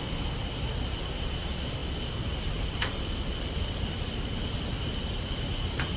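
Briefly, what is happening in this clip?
Night crickets chirping: a faint, steady, high-pitched chirping of several crickets at different pitches.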